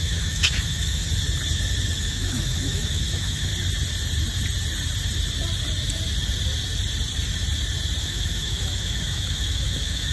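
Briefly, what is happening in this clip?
Steady high-pitched chorus of insects buzzing without a break.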